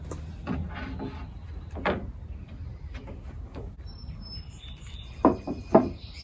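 Lumber being handled: scattered wooden knocks, the two sharpest a little before the end as boards are set against the deck frame. Faint bird chirps in the background.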